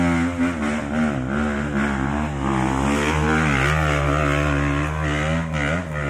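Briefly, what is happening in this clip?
Trail motorcycle engine revving hard on a steep dirt hill climb.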